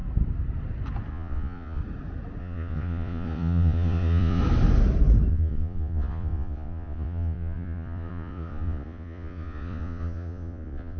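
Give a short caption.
Road traffic: cars passing one after another over a steady low rumble.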